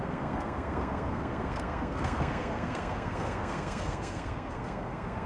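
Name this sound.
street traffic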